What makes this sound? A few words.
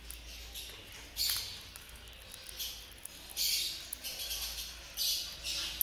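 parrot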